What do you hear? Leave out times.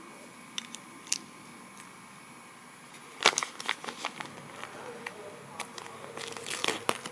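LEGO pieces and a plastic parts bag being handled: a few light plastic clicks.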